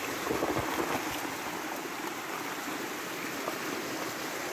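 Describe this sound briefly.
Spring water gushing strongly out of a rocky bank and rushing over stones.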